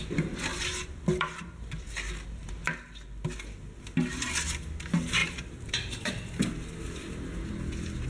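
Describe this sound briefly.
A metal pot clinking and knocking against a stainless-steel hopper while thick paste is poured in, with spatulas scraping the pot and the hopper walls. The sound is scattered light clicks and scrapes rather than anything steady.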